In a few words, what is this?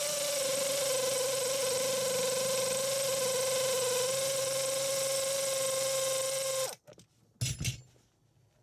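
power ratchet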